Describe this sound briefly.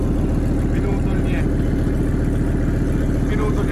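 RV engine idling loudly through an exhaust cut open where the catalytic converter was sawn out and stolen, so the exhaust blows out unmuffled under the vehicle.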